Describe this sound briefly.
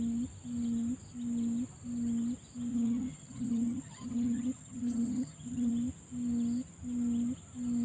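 Quail (puyuh) calling.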